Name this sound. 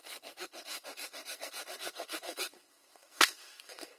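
hand saw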